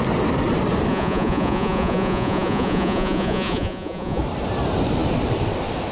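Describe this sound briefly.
Heavy surf breaking and washing up the beach, with wind rumbling on the microphone.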